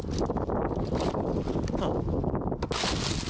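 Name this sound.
wind, plastic bag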